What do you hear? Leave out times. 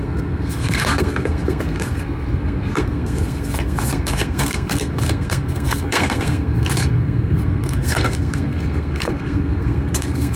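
A tarot deck being shuffled by hand: an irregular run of quick, crisp card clicks and flutters.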